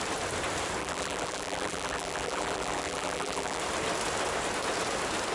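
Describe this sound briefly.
Steady gentle rain falling, an even hiss peppered with fine scattered drop ticks.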